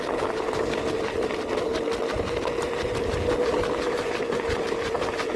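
A small motor's steady hum, slightly wavering in pitch, with light irregular ticks and clicks over it and one sharper tick about two and a half seconds in.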